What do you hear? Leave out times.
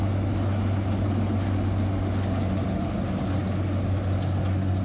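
Kubota DC70 rice combine harvester working through lodged rice in mud: its engine runs steadily with a strong low hum, under a dense mechanical noise from the machine.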